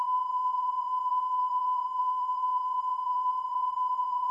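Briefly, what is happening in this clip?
Steady 1 kHz reference tone, the line-up tone that goes with colour bars on a broadcast video tape, held at one unchanging pitch.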